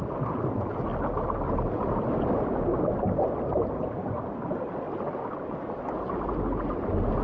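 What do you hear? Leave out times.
Underwater ambience on a coral reef: a steady, muffled wash and rumble of moving seawater, with faint scattered clicks.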